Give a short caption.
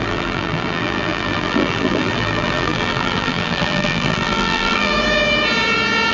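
Road noise from a passing car.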